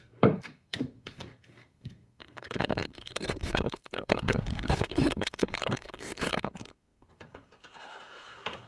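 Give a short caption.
Assembly clatter from a folding camera arm: steel shoulder bolts clicking into bushings in plywood joint blocks and square aluminium tubes knocking and clinking as the joints are put together, in short bursts of quick clicks with pauses between.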